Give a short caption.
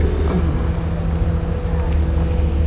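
Busy street ambience heard from a slowly moving bicycle.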